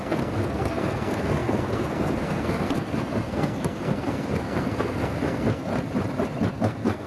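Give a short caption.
Jaw crusher running under load: a loud, continuous clatter of stone being broken, made of dense, rapid knocks over a steady machine rumble.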